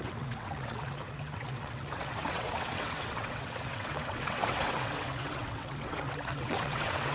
Petite jetée derrière l'hôtel Ibis. Ressac de la mer de part et d'autre de la jetée, et drone oscillant et grave d'un chalutier lointain.
Roscoff, France, 5 July, 08:20